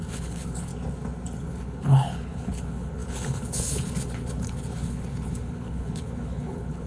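Soft clicks and rustles of pizza slices being lifted from a cardboard box onto a paper plate with gloved hands, with a brief murmur from a voice about two seconds in and a short rustle about three and a half seconds in.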